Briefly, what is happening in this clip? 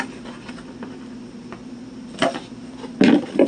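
Hands handling a cardboard toy box and its plastic contents: faint scattered clicks and rustles.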